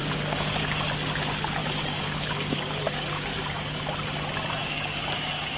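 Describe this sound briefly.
Water trickling and splashing steadily, with a steady low hum underneath.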